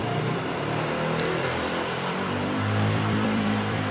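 A motor vehicle's engine running in the street and accelerating, its low pitch slowly rising and growing louder toward the end.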